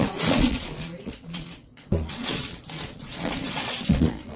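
Rummaging through a box of packaged items: plastic and paper packaging crinkling in two stretches, with a dull knock about two seconds in and another near the end.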